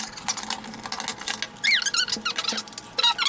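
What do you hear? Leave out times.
Plastic smoke detector casing being handled and pressed back together: a run of light clicks and taps.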